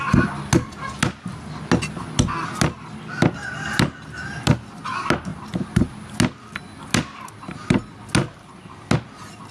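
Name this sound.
cleaver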